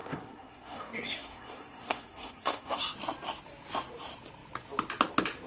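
White glue squeezed from a plastic squeeze bottle into a plastic cup, spurting out in a run of short, irregular squirts that come thicker toward the end.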